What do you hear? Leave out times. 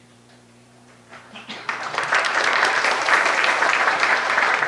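Audience applauding.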